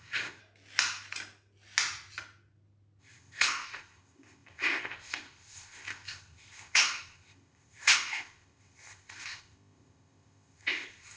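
Kitchen knife chopping a peach into small pieces on a serving tray: a sharp cut-and-tap stroke about a dozen times at uneven intervals, with a pause of a couple of seconds near the end.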